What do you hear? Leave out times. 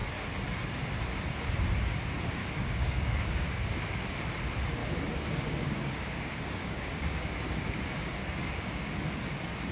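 Heavy rain falling steadily during a thunderstorm.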